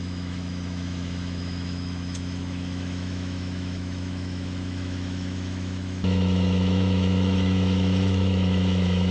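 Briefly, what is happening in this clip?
Dump truck's diesel engine running while driving.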